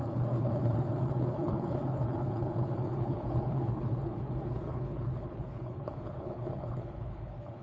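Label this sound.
engine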